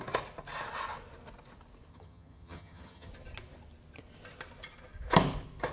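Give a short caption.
Fiberglass centering ring scraping and rubbing inside a fiberglass rocket body tube as it is worked past the rail-button weld nut.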